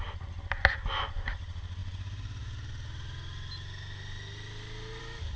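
Honda Deauville's V-twin engine running while riding, a low pulsing rumble with wind on the microphone. A few sharp clicks come about half a second in, and near the end the engine note climbs for a second or so and then drops away.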